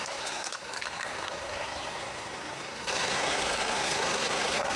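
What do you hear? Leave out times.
Car tyre rolling over small plastic toys on concrete, crushing them with sharp cracks and snaps in several separate clusters, over a steady noise of the running car.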